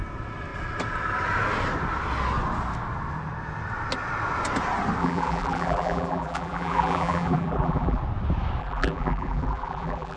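Roadside traffic noise: vehicles passing on the highway alongside in several slow swells, with a few sharp clicks and knocks as the pickup's door is opened.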